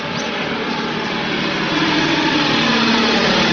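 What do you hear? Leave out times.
Light single-engine propeller aircraft flying low overhead.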